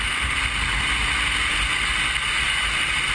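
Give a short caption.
Motorcycle riding at road speed, heard from a camera on the bike: a steady, loud rush of wind over the microphone, with the engine's note faintly underneath, rising gently a few times as the bike speeds up.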